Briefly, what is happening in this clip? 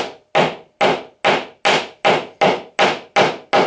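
Wooden mallet tapping a door stile down onto its glued panel to seat the joint.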